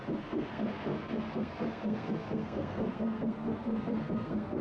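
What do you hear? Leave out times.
Small steam tank locomotive pulling a train away.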